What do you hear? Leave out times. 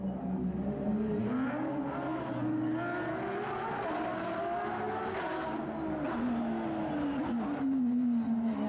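Porsche GT rally car's flat-six engine revving hard, its pitch climbing under acceleration and falling away on braking, again and again through a series of corners. The engine note changes abruptly a few times where one pass gives way to another.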